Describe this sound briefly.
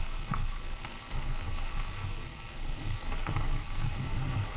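Mountain bike rolling fast down a dirt forest trail: a steady, uneven rumble of tyres and wind on the microphone, with scattered clicks and rattles from the bike over the bumps.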